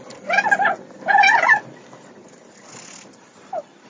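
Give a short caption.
A domestic cat meowing repeatedly: short, bending calls with pauses between them.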